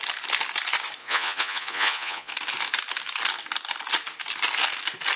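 Clear plastic earphone bag crinkling in the hands as it is opened: a dense, continuous run of crackles.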